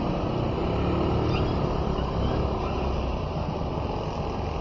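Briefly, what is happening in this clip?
Steady low rumble of a vehicle's engine and road noise, riding slowly in street traffic.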